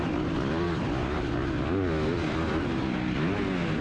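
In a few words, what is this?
dirt bike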